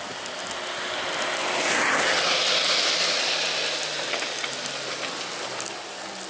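A car passing close by from behind: its tyre and engine noise swells to a peak about one and a half seconds in, then fades as it pulls away.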